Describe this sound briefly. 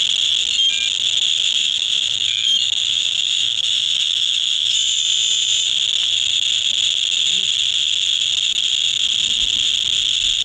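Radiacode scintillation detectors' audio clickers ticking so fast in a radiation field that the clicks merge into a steady, high-pitched crackling buzz.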